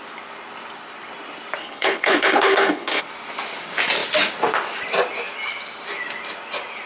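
Clatter and clicks of hard plastic being handled: a coolant bottle and plastic funnel being moved and set down, then a motorcycle's plastic bodywork panel being fitted back. The sounds come in short clusters from about one and a half seconds in, loudest between one and a half and two and a half seconds in, with lighter ticks after.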